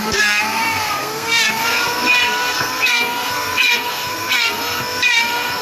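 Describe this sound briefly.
Electric hand planer running with a steady motor whine.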